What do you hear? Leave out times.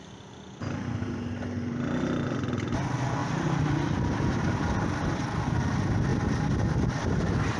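A small vehicle engine runs steadily.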